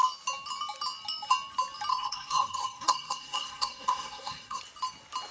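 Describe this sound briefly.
A herd of goats on the move, their bells clinking and jingling in a quick uneven rhythm as they walk.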